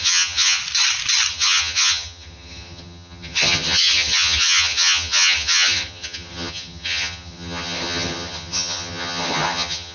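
Hand socket ratchet clicking in two runs of quick, even strokes, about three a second, as bolts are backed out of a motorcycle engine's oil filter cover. Softer scattered ticks and rustling follow in the second half.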